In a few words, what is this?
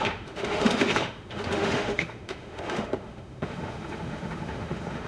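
cooking food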